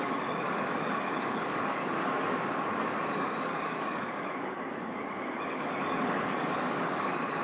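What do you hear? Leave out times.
Hurricane-force wind and driving rain: a steady rushing noise, with a faint high whistle that wavers up and down in pitch.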